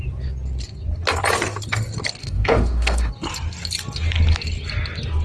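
Handling around a car's open driver's door: several sharp clicks and knocks, the clearest about a second in and near the middle, over a low rumble on the microphone.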